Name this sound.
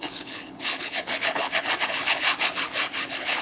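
paintbrush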